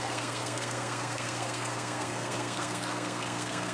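Aquarium filters and pumps running: a steady wash of moving water with a low, even hum underneath.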